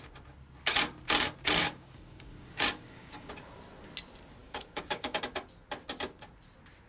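DeWalt 20V cordless driver running the nut onto the stabilizer-arm bolt in four short bursts, then a run of sharp metal clicks and clinks about five seconds in.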